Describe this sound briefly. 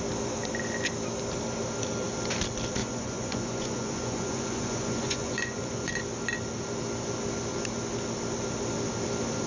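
Steady hum and fan noise of running process equipment.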